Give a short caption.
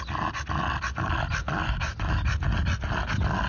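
A blue tri-colour bulldog-type dog panting fast and steadily with its mouth open and tongue out, the rapid breaths coming in an even rhythm.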